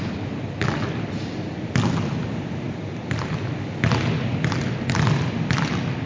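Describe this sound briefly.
A basketball bouncing on a wooden gym floor.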